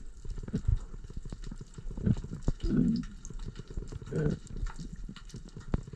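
Underwater sound recorded by a diver's camera: a steady crackle of small clicks, with low bubbling gurgles a few times, about three and four and a half seconds in.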